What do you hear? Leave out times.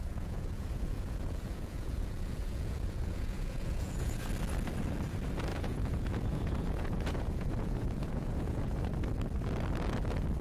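Heavy wind buffeting the microphone of a camera riding in a moving vehicle: a loud, continuous low rumble with frequent brief crackles, and vehicle and road noise underneath.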